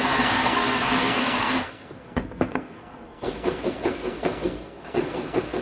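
Vapor honing gun blasting inside a wet-blast cabinet: a loud rushing hiss of compressed air and abrasive slurry for about two seconds that cuts off sharply, then a second, quieter and uneven stretch of spraying with a crackle in it. It is stripping old paint and corrosion from an aluminum engine case with 220 aluminum oxide abrasive at around 100 psi.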